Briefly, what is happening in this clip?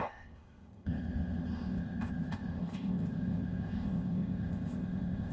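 Several separate knocks and clanks of steel tubing being handled on a trike frame.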